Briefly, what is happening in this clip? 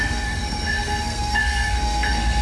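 BNSF diesel locomotive hauling a coal train approaches and passes close by.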